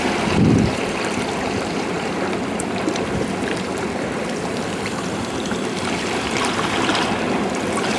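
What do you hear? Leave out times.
Grey seal snoring in its sleep.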